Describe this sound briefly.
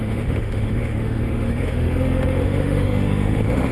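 Motorcycle engine running on the move under heavy wind and road noise.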